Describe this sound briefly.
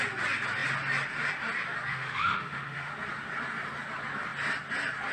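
Animal calls in the background: a dense, rasping chatter.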